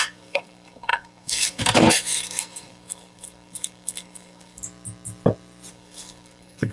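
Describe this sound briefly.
Scattered clicks and knocks of tools and cylindrical lithium-ion cells being handled on a workbench while the cells are readied for soldering.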